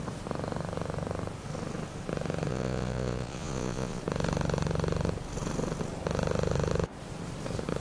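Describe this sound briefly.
Domestic cat purring.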